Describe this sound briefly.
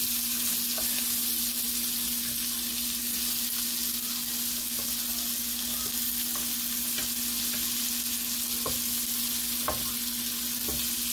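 Lamb chops sizzling as they fry in butter in a pan, a steady hiss, with several sharp clicks of metal tongs against the chops and pan as they are turned.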